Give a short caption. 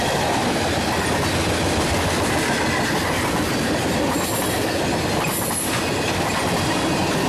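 Freight cars rolling past close by: a steady rumble and clickety-clack of steel wheels over the rail joints.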